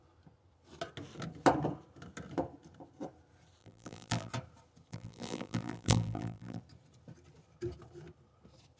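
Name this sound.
drain fittings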